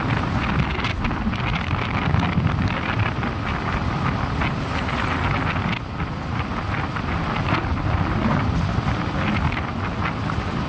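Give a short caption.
Wind buffeting the microphone of a moving motorcycle, a steady rushing noise with the machine's road noise under it.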